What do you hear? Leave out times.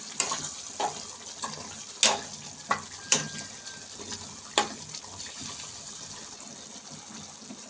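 Pot boiling hard on the stove: a steady bubbling hiss with scattered sharp pops and clicks.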